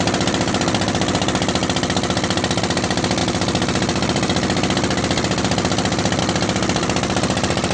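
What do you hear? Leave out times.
Wooden motorboat's engine running steadily under way, a loud even drone that does not change.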